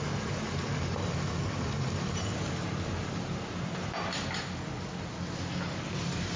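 Cooking sounds: a wooden spatula stirring in an aluminium pot, with a few sharp clinks about three and a half seconds in, over a steady low hum.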